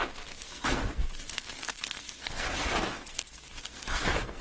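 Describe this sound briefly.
Hands squeezing, crumbling and pressing into a bowl of powdered gym chalk: soft crunching and hissing of falling powder, irregular throughout.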